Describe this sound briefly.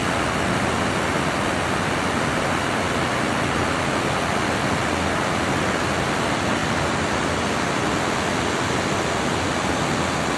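Steady, even rush of river water spilling over a weir as white water.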